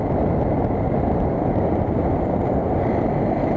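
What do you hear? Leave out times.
Suzuki DR 600's single-cylinder four-stroke engine running steadily at cruising speed on the road, mixed with wind noise on the bike-mounted camera's microphone.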